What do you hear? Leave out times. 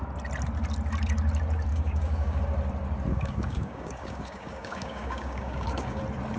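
American Standard Luxor toilet flushing: water rushing and swirling down the bowl into a deep siphon.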